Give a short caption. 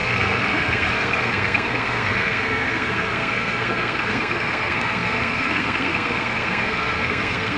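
2003 Honda Accord's 2.4-litre i-VTEC inline-four engine idling steadily.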